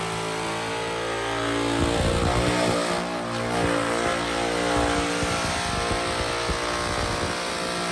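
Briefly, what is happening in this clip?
Burnout car's engine held at high revs with its rear tyres spinning against the pavement, in a long continuous burnout, with a few brief drops in revs along the way.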